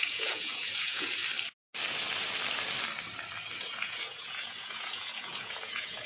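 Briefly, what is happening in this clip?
Okra stir-frying in a wok.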